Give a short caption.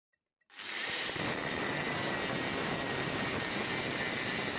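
125 mm angle grinder's abrasive disc cutting and grinding a steel railroad rail: a steady whine over harsh grinding noise.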